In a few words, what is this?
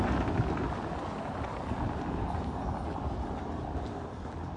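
vehicle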